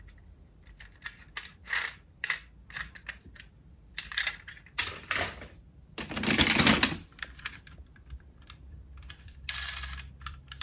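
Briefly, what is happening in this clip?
Die-cast metal toy cars being handled over a plastic box of other toy cars: scattered light clicks and taps, with a few longer clattering rattles.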